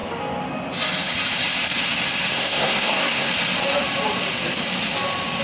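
Slice of raw wagyu beef sizzling on a wire grill over hot charcoal. The sizzle starts suddenly about a second in, then runs loud and steady, easing slightly near the end.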